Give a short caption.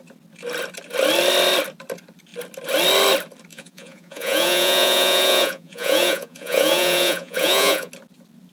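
Singer 4432 home sewing machine stitching a thick fleece strip in about ten short runs.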